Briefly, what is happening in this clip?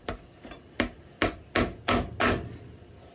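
Three runs of quick hammer taps, about ten in each with pauses between: a cobbler's hammer nailing a Dr. Sole rubber half sole onto a boot at the waist.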